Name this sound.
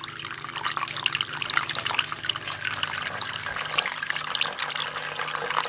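pouring water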